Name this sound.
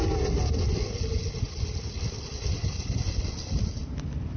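pouring water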